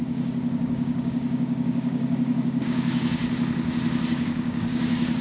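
A river boat's engine running steadily at an even speed, with a fast, regular pulse. A rushing hiss joins it about halfway through.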